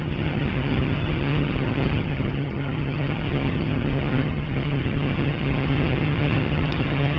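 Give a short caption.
VW Golf 3 Variant's diesel engine pulling hard at high Autobahn speed, heard from inside the cabin as a steady drone under wind and tyre noise.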